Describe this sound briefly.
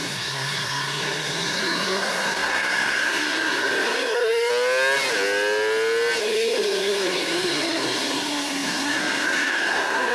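Kawasaki Ninja 250's parallel-twin engine accelerating through the gears.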